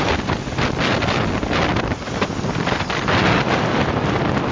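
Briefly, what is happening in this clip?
Strong wind buffeting the microphone on a ship's deck, with rough sea rushing and breaking along the hull. The sound is a dense, uneven roar of wind and water.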